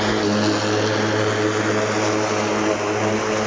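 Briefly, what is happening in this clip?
Mowrator S1 battery-electric mower running through long grass.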